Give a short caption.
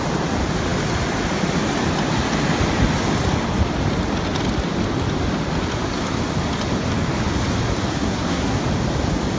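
Wind rushing over the microphone of a moving beach land yacht, with surf breaking along the shore.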